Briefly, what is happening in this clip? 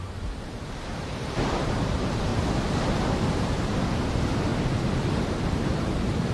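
Surf washing on a beach.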